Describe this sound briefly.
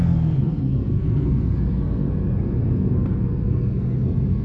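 Yamaha R6's inline-four engine breathing through an Akrapovič full-system exhaust.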